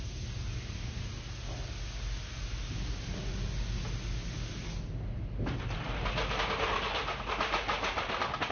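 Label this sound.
spray gun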